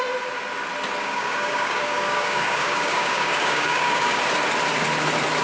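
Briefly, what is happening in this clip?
Railway locomotives in a station.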